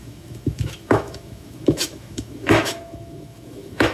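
Kitchen knife chopping avocado flesh on a cutting board: a handful of uneven, sharp knocks of the blade on the board, three of them louder than the rest.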